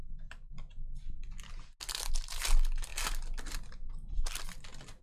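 Foil wrapper of a Panini Prizm football card pack being torn open and crinkled by hand, after a few light clicks; the crinkling stops abruptly near the end.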